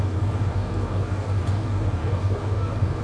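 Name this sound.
background hum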